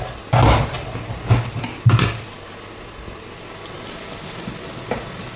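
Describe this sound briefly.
Stainless steel cooking pot being scrubbed by hand over a steel sink: irregular clunks and clatters of metal on metal.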